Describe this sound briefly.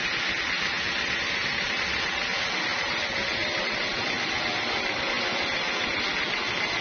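Sawmill saw running steadily through a large teak log, a constant noise with a high steady whine.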